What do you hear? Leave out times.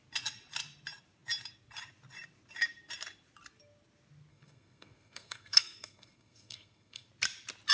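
Galvanized steel turnbuckle handled and its threaded eye bolts spun, giving runs of quick, light metallic clinks and rattles.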